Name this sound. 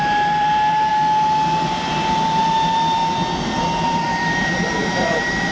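jet engine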